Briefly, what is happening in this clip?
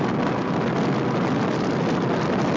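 Motorcycle engine running steadily at highway cruising speed, with heavy wind noise on the microphone.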